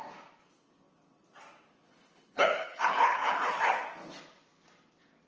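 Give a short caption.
Two dogs, a Jack Russell terrier and a brown-and-white hound, play-fighting with loud, rough barking.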